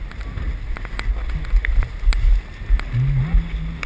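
Low rumble of wind and handling noise on an action camera's microphone, with scattered sharp clicks and knocks.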